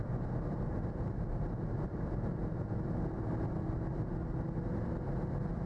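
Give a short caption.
2014 Mercedes-Benz A 200's 1.6-litre turbocharged inline-four at full throttle, accelerating from a standstill through a six-speed manual gearbox, heard from inside the cabin.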